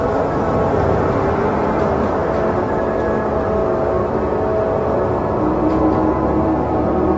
Maadi as Sarayat Al Gharbeyah, Maadi, Al-Qahira, Ägypten - prayers singing ...
recording @ 3:20 in the morning in maadi / cairo egypt -> two neumann km 184 + sounddevice 722
Cairo, Egypt, 1 May